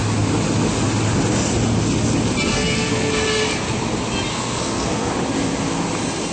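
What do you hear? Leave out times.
Distant GE C39-8 diesel-electric locomotives running in a rail yard, a low engine hum whose pitch shifts up and down as they work, over a steady wash of city traffic noise.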